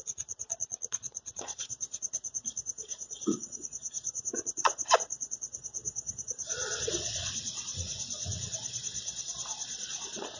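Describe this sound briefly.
Crickets trilling steadily, a fast, high-pitched pulsing chirp.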